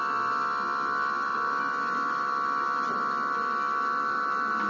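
Small electric air pump running with a steady high-pitched buzz as it blows air into a bottle of petrol. A faint click comes about three seconds in.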